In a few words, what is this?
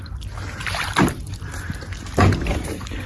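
footsteps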